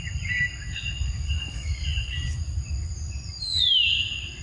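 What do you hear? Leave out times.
Outdoor forest ambience.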